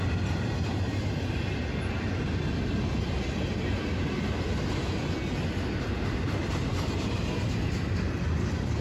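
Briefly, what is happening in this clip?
Florida East Coast Railway intermodal freight train's double-stack container well cars rolling past on the rails: a loud, steady rumble of steel wheels on rail, with faint high-pitched ringing tones above it.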